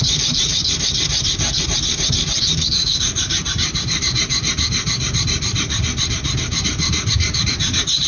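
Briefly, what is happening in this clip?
Steel knife blade being ground on a soaked 400-grit water stone: steady back-and-forth scraping strokes.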